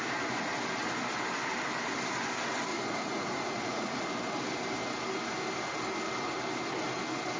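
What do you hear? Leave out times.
Drum sander running steadily while a wooden raised panel door is fed under the spinning drum.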